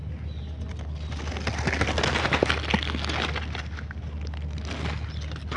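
Kingfisher chick fluttering its wings in the grass: a dry rustling flutter of about two seconds, loudest in the middle, over a steady low hum.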